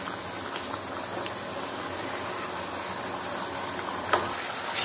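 Tomato-onion curry gravy simmering in a pan, a steady soft crackling and bubbling hiss. Two slightly louder clicks come near the end.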